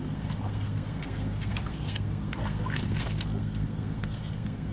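Light clicks and rattles of a woven bamboo fish trap being handled and opened, over a steady low engine hum.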